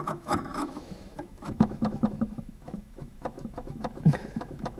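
Irregular small clicks, taps and scrapes of a wrench and gloved hands working on a brake-line fitting in a car's engine bay, metal knocking on metal.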